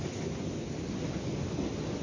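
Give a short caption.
Moving walkway running under a crowd of passengers: a steady low rumble without a break.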